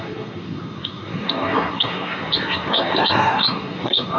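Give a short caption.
Baby chickens peeping.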